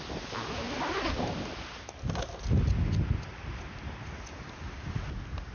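Wind buffeting an outdoor microphone, an uneven rushing with a strong low gust about two and a half seconds in.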